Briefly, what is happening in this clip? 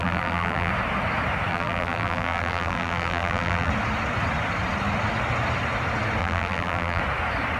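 River rapids rushing over rocks: a steady wash of moving water.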